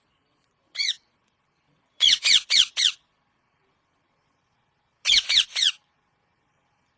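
Rose-ringed parakeet giving short, shrill calls that fall in pitch: a single call, then a quick run of four, then three more.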